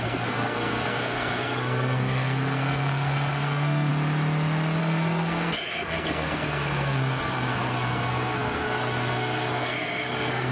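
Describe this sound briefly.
A 2014 MINI Cooper S's turbocharged 2.0-litre four-cylinder engine running hard through a track lap.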